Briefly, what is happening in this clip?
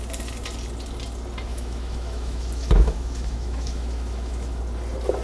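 Hot butter and olive oil sizzling steadily in an enameled Dutch oven.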